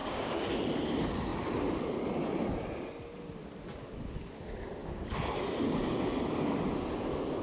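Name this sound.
ocean waves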